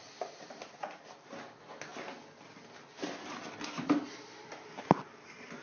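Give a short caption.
Irregular knocks, clicks and rustling as the plastic bin, hose and paper dust bag of a Kärcher A 2004 wet & dry vacuum cleaner are handled.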